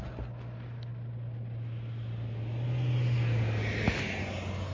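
Low, steady hum of a motor vehicle's engine, growing louder about three seconds in, with a single sharp click about four seconds in.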